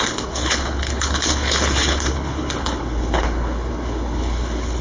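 Soft LDPE plastic packaging sleeve crinkling and rustling as it is handled, with a few light clicks and taps in the first three and a half seconds, over a faint steady low hum.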